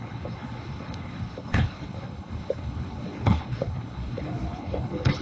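Basketball bouncing on a hard outdoor court: three sharp bounces, each with a short ring, evenly spaced less than two seconds apart.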